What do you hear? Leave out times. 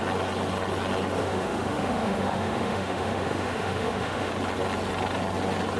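Mountain rescue helicopter hovering overhead, its rotors and engine making a loud, steady drone that does not change.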